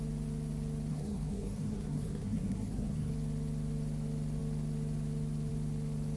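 A steady low hum with an even hiss and no other events: the background noise of a silent cine film's transfer to video.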